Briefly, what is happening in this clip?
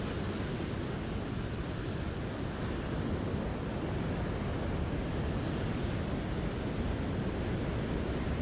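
Big ocean waves breaking and crashing onto a rock ledge, with white water washing steadily across the rock.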